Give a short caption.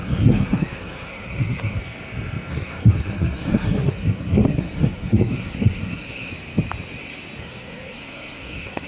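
Outdoor rural ambience: a faint, steady high chorus of animal calls, broken by irregular low gusts of wind buffeting the microphone.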